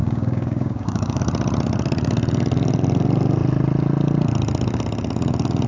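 Buell Blast's single-cylinder engine running, heard close up. About half a second in, it is out on the road with wind rushing over the microphone. The engine note climbs, then drops back about four seconds in.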